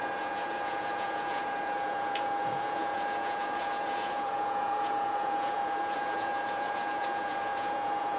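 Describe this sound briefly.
Steady hum of a workshop machine. Over it, gloved hands rub and scrape a small metal part on the wooden workbench.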